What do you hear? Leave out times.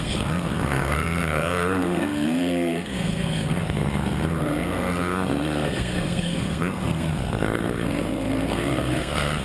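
Motocross bike engine at racing speed, revving hard, its pitch rising and falling again and again with throttle and gear changes, under a dense rush of wind and track noise.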